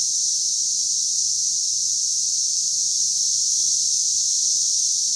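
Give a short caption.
Chorus of male Brood X periodical cicadas singing their mating call: a steady, unbroken high-pitched drone.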